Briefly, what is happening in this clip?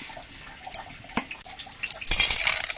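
Short bursts of crunching and rattling with a few sharp single clicks, from food handled by hand: rice grains ground with a stone pestle in a stone mortar, and snail shells clinking against each other as the heap is handled.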